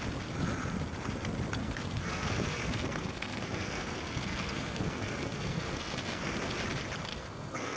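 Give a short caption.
Mountain bike riding down a wet, rocky, muddy trail: a steady rush of wind on the microphone over tyres running through water and rattling over stones.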